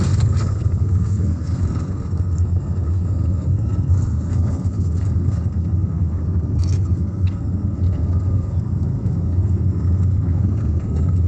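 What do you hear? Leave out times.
Steady low rumble of a moving Daihatsu car heard from inside the cabin: engine and road noise while driving.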